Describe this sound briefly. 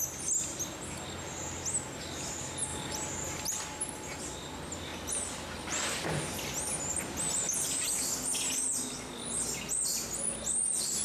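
A troop of squirrel monkeys chirping and twittering: a rapid, unbroken stream of short, high-pitched peeps.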